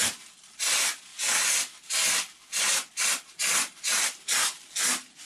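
Kraken spray foam insulation hissing out of a canister-mounted foam gun in about ten short spurts, roughly one every half second, as the trigger is pulled in quick squeezes to fill a small missed gap.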